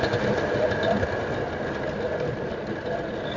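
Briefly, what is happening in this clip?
Vintage Lionel O-gauge steam locomotive and cars running on three-rail track, a steady mechanical whir and rattle of the motor and wheels on the rails, growing gradually quieter.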